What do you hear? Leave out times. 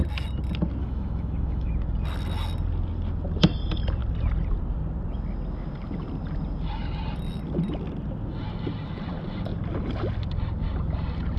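Water splashing and sloshing in short, irregular bursts as a hooked red drum is fought on a bent spinning rod, over a steady low rumble of wind on the microphone.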